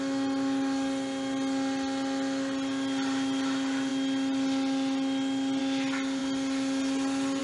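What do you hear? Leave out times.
Small wet/dry shop vacuum running as a blower, a steady motor whine with air rushing through its hose, blowing air into a flooded gas water heater's combustion chamber to dry it out.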